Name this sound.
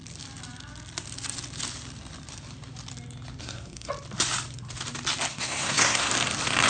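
gift wrap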